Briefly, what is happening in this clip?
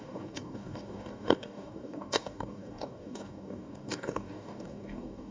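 Close-miked chewing of curry and rice, with wet mouth sounds and irregular sharp clicks and crunches.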